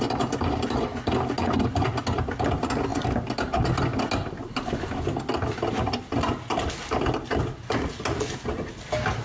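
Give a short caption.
Irregular small clicks and scrapes of a metal thumbscrew and bracket being turned and handled against a plastic bucket rim.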